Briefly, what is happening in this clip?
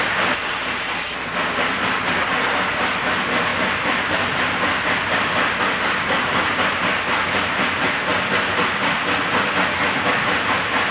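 Cab sound of a K-36 narrow-gauge 2-8-2 steam locomotive working a heavy tonnage train: a continuous rush of steam and exhaust with a fast, even beat, and the clatter of the wheels on the rails.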